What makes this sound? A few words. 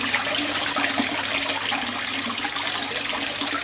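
pond water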